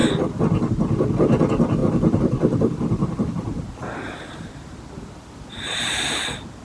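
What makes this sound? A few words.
pencil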